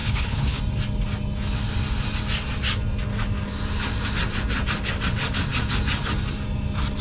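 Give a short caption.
Hand sanding of cured epoxy fairing compound (TotalFair) on a sailboat keel with a sanding disc held in the hand, in rapid uneven scratchy strokes.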